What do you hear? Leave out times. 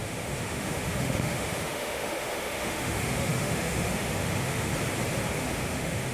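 Mountain stream in spate rushing down a steep rocky cascade.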